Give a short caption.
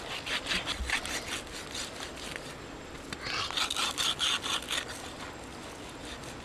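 A cleaver cutting back and forth through a roasted pig's head, the blade rasping through the charred skin and meat in quick strokes, in two spells.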